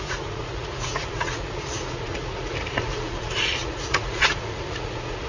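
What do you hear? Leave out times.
Paper and card being handled: scattered short rustles and light taps.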